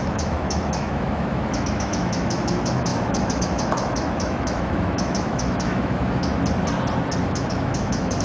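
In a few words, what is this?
chirping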